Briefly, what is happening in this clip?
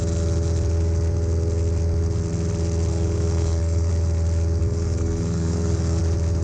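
A Cessna 172's piston engine and propeller running steadily in flight, heard from inside the cabin: a loud, even low hum with a hiss of air over it.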